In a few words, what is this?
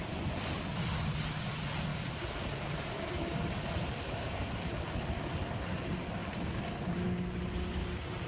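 motorboat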